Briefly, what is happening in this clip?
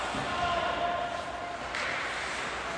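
Ice hockey play in a large arena: several sharp knocks and thuds of pucks and sticks against the boards, under unintelligible shouts from players and spectators.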